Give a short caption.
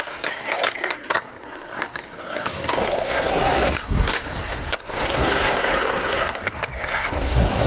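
Skateboard wheels rolling over smooth concrete, swelling and fading as the board passes, broken by many sharp clacks of the tail popping and the board landing as trick after trick is tried.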